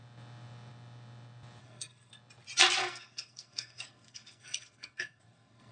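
Light clicks and taps of a small plastic blower fan being handled and set down on a tabletop, with one louder brief scrape a little over two and a half seconds in, over a faint steady low hum.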